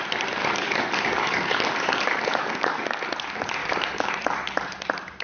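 Audience applause, many hands clapping together, dying away near the end.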